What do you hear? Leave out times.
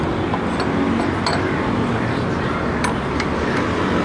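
A few sharp metallic clicks and clinks from a ratchet wrench working in the open cylinder head of a Cat 3412 diesel engine.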